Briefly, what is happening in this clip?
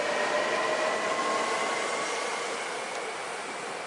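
Hankyu 1300 series electric train pulling away from the platform, its traction motors whining in a slowly rising pitch as it accelerates, over rolling wheel noise that fades as it moves off.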